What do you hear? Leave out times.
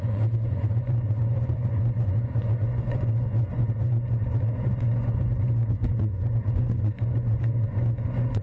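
Steady, loud, muffled rumble of riding a bicycle on wet city streets, picked up by a handlebar-mounted GoPro: road and handlebar vibration with a constant low hum.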